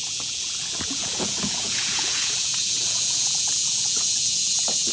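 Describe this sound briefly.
Kayak paddling on a slow river: splashes and drips from the paddle blades.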